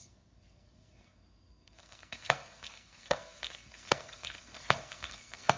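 Small Lego robot car starting up about two seconds in, its motor and wheels running over a foam play mat with a sharp click repeating a little more often than once a second.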